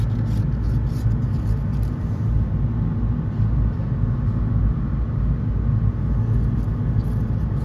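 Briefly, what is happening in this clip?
A vehicle engine running steadily: a constant low rumble with a hum in it and no change in level.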